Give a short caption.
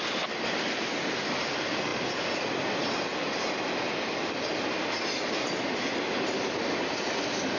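Double-stack intermodal freight train rolling past close by: the steady, continuous noise of its cars' wheels running over the rails.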